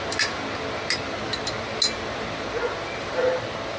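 A spoon clicking and tapping against a small cup as ginger-garlic paste is scraped out of it, a few sharp clinks about a second apart.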